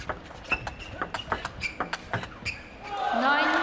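A table tennis rally: the celluloid-type plastic ball clicks off the rackets and bounces on the table in quick alternation, several strikes a second, for about three seconds. Near the end a voice rises as the point finishes.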